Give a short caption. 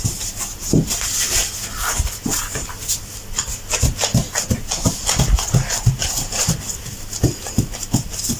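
Gloved hands pressing and patting a log of soft butter dough on a floured table: a quiet run of irregular soft thumps and taps.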